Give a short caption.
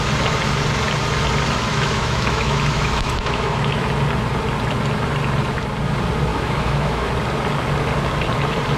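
Steady mechanical hum from a running machine.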